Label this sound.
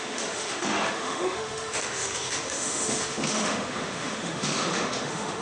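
knocks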